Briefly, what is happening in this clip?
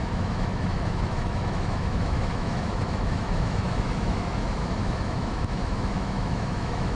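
Car cruising at highway speed: a steady engine drone with constant wind and tyre noise.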